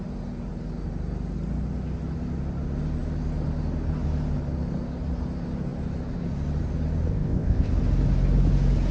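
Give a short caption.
Mitsubishi Delica D:5's clean diesel engine running steadily as the vehicle drives.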